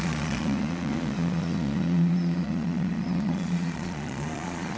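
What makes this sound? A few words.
car exhaust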